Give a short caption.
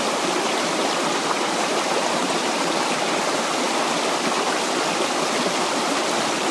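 Small creek running steadily over rocks, splashing in a little cascade into a pool.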